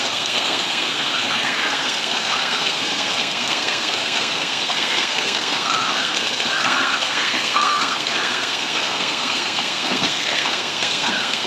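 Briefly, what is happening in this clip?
Steady rain falling on leafy vegetation, an even hiss with no break.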